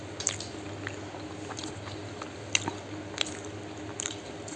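Someone chewing a mouthful of vada pav, a soft bun with a besan-fried spiced potato fritter, with a few scattered small wet clicks and smacks of the mouth.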